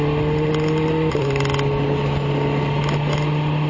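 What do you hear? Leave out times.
Motorcycle engine recorded onboard while riding.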